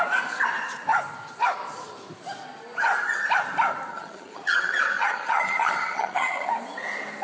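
A dog barking repeatedly, in quick runs of short, high-pitched barks with brief pauses between the runs.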